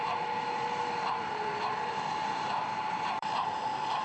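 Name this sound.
model train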